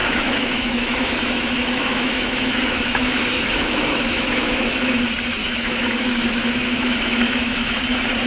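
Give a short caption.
Mountain bike running down a dirt trail: the rear hub's freewheel gives a steady buzz while the rider coasts, over the noise of tyres rolling on dirt and wind on the microphone.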